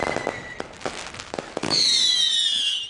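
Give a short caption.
Category 2 consumer firework cakes firing.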